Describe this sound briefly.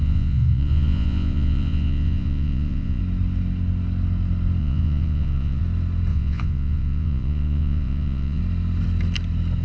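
Engine of a 500 cc ATV running steadily under the load of pushing snow.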